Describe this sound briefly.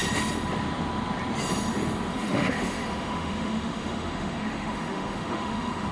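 Southern Class 377 electric multiple unit pulling slowly into the platform.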